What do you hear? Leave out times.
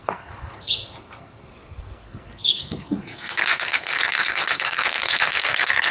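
Aerosol spray-paint can being shaken hard, its mixing ball rattling quickly and loudly inside.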